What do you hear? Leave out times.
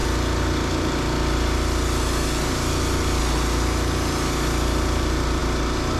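An engine running steadily.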